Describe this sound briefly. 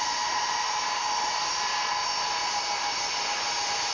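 Ilyushin Il-76 with its four Soloviev D-30KP turbofans running, a high whine over the loud jet rush as the aircraft turns on the runway and heads away.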